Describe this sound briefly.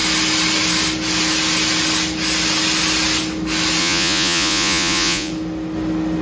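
Fiber laser cutting machine running, with a loud hiss of gas blowing from the cutting head.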